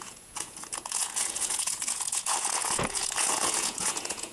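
Foil wrapper of a Topps Match Attax trading-card booster pack crinkling and tearing as it is ripped open and the cards pulled out, from about a second in until near the end, with one sharp knock about three seconds in.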